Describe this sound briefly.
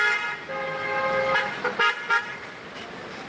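Street traffic with vehicle horns honking in short blasts.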